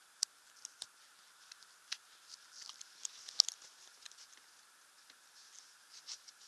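Scattered light clicks, taps and rustles from a handheld camera being moved and handled, over a faint steady hiss in a small wood-panelled cabin. The clicks bunch together around the middle, with the sharpest one about three and a half seconds in, and again near the end.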